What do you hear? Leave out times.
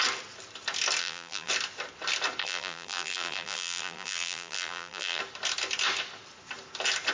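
Socket ratchet clicking in quick, irregular runs of strokes as it backs out a 13 mm bolt on the fuel filter's mounting band.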